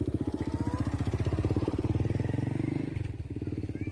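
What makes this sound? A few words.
motorcycle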